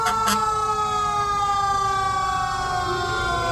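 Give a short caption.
Fire truck sirens sounding as the apparatus pass.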